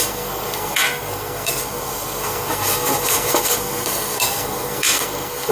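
A metal spatula scraping and clinking against a stainless steel pan while ground meat is stirred, with a few sharp knocks. Near the end there is a louder scrape as the spatula is set down in the pan.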